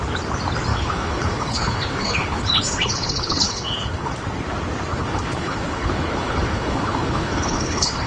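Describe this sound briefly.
Outdoor ambience.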